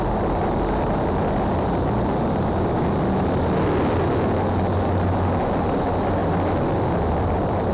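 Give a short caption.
Steady, loud rushing drone from a motorcycle underway: wind noise over the dash-mounted camera mixed with the engine's low hum and passing traffic.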